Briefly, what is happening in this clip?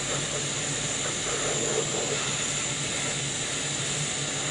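Hot air rework station blowing steadily: a fan whir with a rushing hiss and a faint high whine.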